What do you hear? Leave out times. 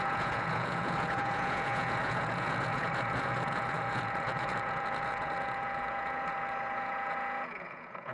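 HobbyZone Super Cub RC plane's electric motor and propeller whining at one steady pitch, with air rushing over the underwing camera.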